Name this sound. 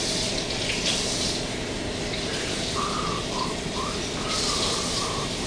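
water tap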